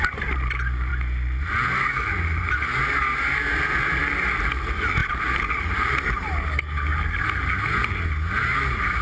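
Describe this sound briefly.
Two-stroke Polaris snocross race snowmobile running hard, engine pitch rising and falling as the rider works the throttle, heard up close through a camera mounted on the sled with rushing wind and track noise.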